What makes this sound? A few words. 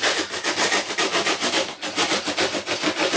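box cutter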